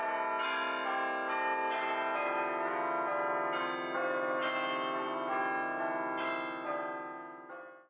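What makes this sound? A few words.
chimes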